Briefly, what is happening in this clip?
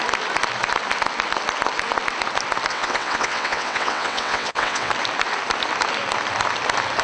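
Audience applauding: a large crowd's dense, steady clapping.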